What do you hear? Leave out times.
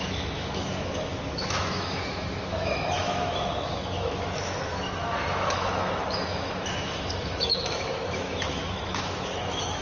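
Badminton rallies in a large, echoing sports hall: sharp cracks of rackets striking shuttlecocks and shoes squeaking on the court mats, with indistinct voices and a steady low hum underneath.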